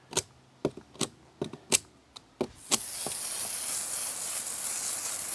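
A small hand-held object scraping debris out of the gap between a stair riser and a concrete pad: about seven short, sharp scrapes. About halfway through, a garden hose spray nozzle opens up on the concrete with a steady hiss of water spray.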